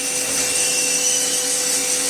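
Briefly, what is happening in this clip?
Okuma MB-5000HII horizontal machining center milling a metal block: a steady, loud spindle whine mixed with cutting and coolant noise.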